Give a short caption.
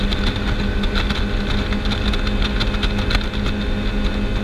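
Race boat's engines running at high speed, a loud, steady drone over a constant rushing noise.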